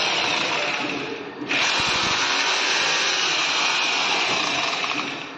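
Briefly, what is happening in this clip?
Corded electric drill drilling into the edge of a PVC wall panel. It runs steadily in three long stretches.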